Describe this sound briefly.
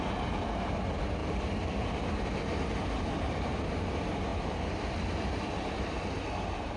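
Öresundståg electric multiple unit passing along the adjacent track at about 80 km/h, the line's current limit.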